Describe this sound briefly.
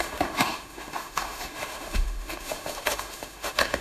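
Clear plastic bag crinkling and rustling with scattered clicks as a carbon monoxide alarm is packed back into its cardboard box.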